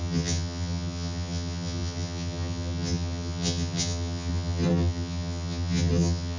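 Scattered small clicks and taps of a screwdriver and small parts being handled on a quadcopter frame over a silicone work mat, with a louder knock about four and a half seconds in and a few more knocks a second later.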